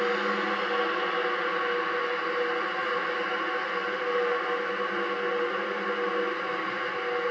West Loop, Chicago, IL, USA - sign in union park
Two contact mics connected to sign in union park
8 November